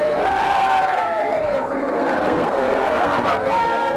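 Several conch shells blown at once in long, overlapping notes that bend up and down in pitch, over the voices of a crowd.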